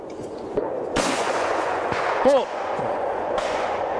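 A shotgun report from elsewhere on the clay range about a second in, its echo rolling on for about two seconds. A shouted call is heard midway through.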